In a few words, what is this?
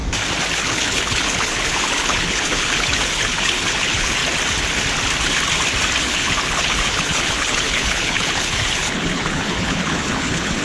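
stream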